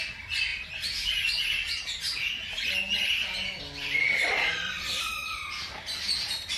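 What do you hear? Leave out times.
Newborn hamster pups squeaking: a steady stream of high, thin chirps, several of them sliding downward in pitch.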